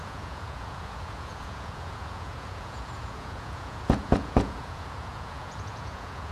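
Three quick knocks on a door, about four seconds in, over a steady background hum.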